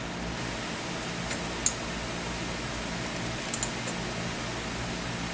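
Steady computer fan hum, with a few sharp mouse-button clicks: a pair about one and a half seconds in and another pair just after three and a half seconds in.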